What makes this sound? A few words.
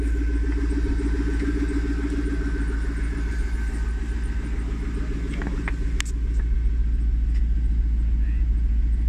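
car engine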